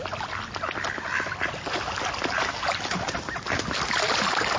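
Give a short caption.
A hen duck and her ducklings calling: rapid, continuous chatter that swells into several louder bouts.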